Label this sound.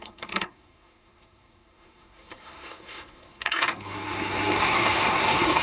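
metal lathe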